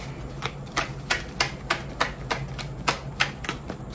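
Tarot cards being shuffled by hand, the cards clicking against each other in a steady run of sharp clicks, about three a second.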